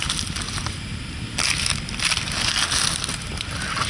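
Open wood fire burning, with frequent irregular crackles and pops and one louder pop about one and a half seconds in.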